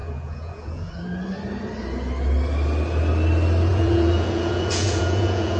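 Low engine rumble of a heavy road vehicle such as a bus or truck, growing louder about one and a half seconds in, with a slowly rising whine as it pulls away. A short hiss follows about four and a half seconds in.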